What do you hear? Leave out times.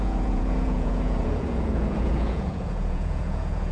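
LAZ A183D1 city bus running under way.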